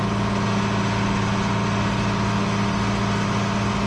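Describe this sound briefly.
Engine running steadily at constant speed, a low even drone.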